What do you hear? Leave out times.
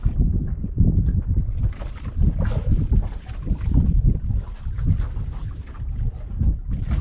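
Wind buffeting the microphone with a continuous uneven rumble, with water lapping and splashing against the hull of a small outrigger fishing boat in irregular washes.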